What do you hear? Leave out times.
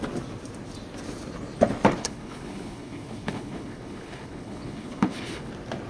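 Hands handling a boxed collectible figure and its packaging: scattered taps, clicks and short rustles at irregular intervals.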